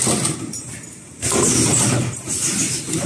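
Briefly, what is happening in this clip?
Automatic cup-mask headband welding machine working through its repeating cycle.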